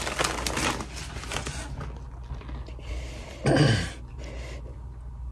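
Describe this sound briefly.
Rustling and handling noise as a plastic mailer bag and the phone are moved about, with scratchy crinkling stretches, over a steady low hum.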